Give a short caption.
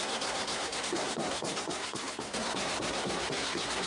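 A small rubber sanding block with 180-grit sandpaper scrubbed by hand in quick, even back-and-forth strokes over a cured fiberglass mat and resin repair, rasping as it cuts down stray fibers and the built-up layers.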